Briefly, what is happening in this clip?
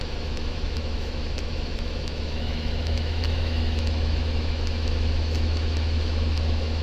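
Socata TB10 Tobago's four-cylinder Lycoming engine and propeller droning steadily in flight, heard inside the cockpit.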